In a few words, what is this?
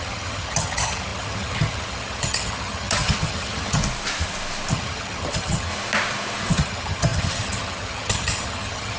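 computer keyboard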